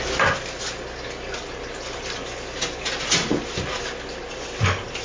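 Scattered knocks and clatters from handling things on and around a large wooden fish tank, several separate sharp knocks a second or more apart, over a faint steady hum.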